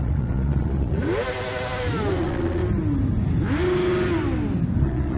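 Motorcycles riding close past in a slow column, over a steady rumble of many engines. Two bikes rev: the engine note rises and falls about a second in, and again near four seconds.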